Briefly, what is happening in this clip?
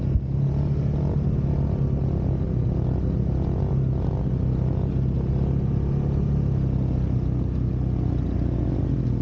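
Yamaha Raptor 700R ATV's single-cylinder four-stroke engine running, its revs rising and falling now and then.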